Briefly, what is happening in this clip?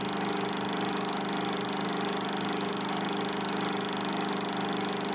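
Film projector running: a steady mechanical hum with a fast, even rattle.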